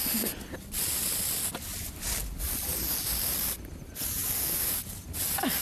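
Aerosol can of horse spray paint spraying onto a horse's coat: a hiss in a series of bursts about a second long, cut by short pauses.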